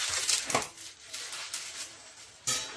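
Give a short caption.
Kitchen handling sounds as a tray of mini pizzas is put into the oven: a series of knocks and clatters.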